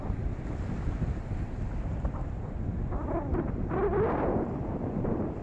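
Wind buffeting the microphone over the steady wash of choppy sea water and distant surf, with the water noise swelling louder for a moment about three and a half seconds in.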